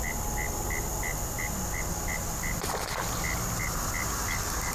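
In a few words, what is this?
cricket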